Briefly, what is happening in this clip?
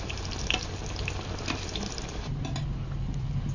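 Food frying in hot oil.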